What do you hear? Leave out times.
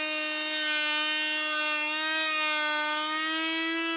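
Table-mounted router cutting a cornice profile into a wooden strip: a loud, steady high whine with many overtones, wavering slightly in pitch.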